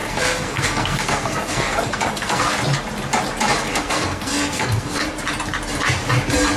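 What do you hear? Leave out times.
Pocket American bully puppy eating from a stainless steel bowl, with many quick, irregular small clicks and tinks of teeth and tongue against the metal.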